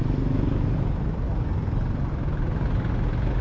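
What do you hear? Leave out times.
City street traffic: engines of a light truck and motorcycles passing, a steady low rumble.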